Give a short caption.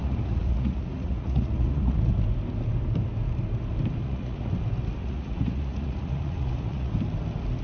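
Cabin noise of a Tesla Model S P100D at speed on a wet track: a steady low rumble of tyres and road with water spray and wind, and a faint whine that rises and falls with speed.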